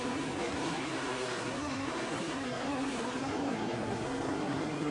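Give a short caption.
Several dirt-track modified race cars running together in a race. Their engine notes overlap and rise and fall continuously as the cars accelerate and pass.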